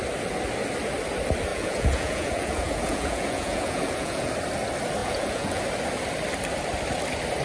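Soča river rushing over rocks and gravel in shallow rapids: a steady rush of water. Two brief low thumps come about one and one and a half seconds in.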